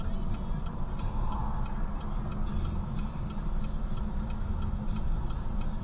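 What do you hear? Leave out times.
A car's indicator flasher ticking steadily and evenly inside the cabin, over a low steady rumble.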